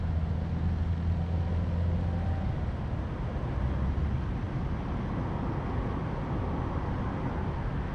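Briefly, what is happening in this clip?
A road vehicle on the move: steady engine and road noise.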